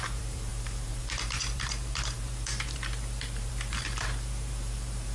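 Computer keyboard keys being typed in short runs of clicks, which stop about four seconds in. A steady low electrical hum runs underneath.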